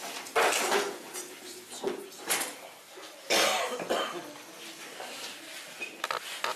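A person coughing, with two loud coughs about half a second and three and a half seconds in, and a couple of light clicks near the end.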